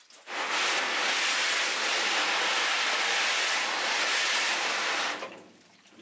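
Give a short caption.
Garden hose spray nozzle jetting water onto a screenprinting screen's mesh, washing the unexposed photo emulsion out of the stencil.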